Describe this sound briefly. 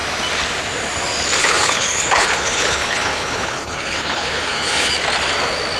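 Small radio-controlled race cars lapping a carpet oval, their motors whining high, the pitch rising and falling as they pass.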